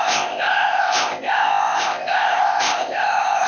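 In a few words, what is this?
chest beating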